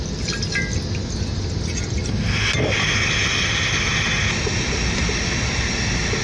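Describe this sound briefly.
A dozen or so sharp clicks and knocks of small items being handled.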